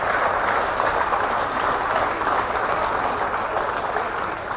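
Audience applauding steadily, dying down slightly near the end.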